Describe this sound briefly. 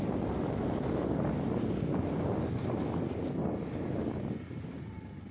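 Small motorcycle engine running while riding on a gravel road, mixed with wind noise on the microphone.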